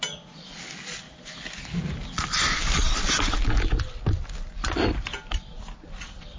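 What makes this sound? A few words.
animal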